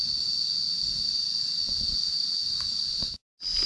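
Steady high-pitched drone of forest insects, with faint low rustling underneath; the sound breaks off for a moment near the end.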